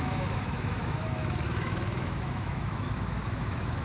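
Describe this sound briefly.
Go-kart engines running steadily as several karts lap the track, passing close and pulling away again.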